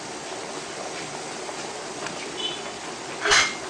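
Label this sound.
rooster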